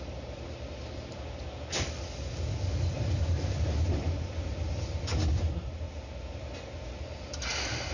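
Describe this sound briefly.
Seibu 2000 series electric train with field-chopper control, heard from inside a car.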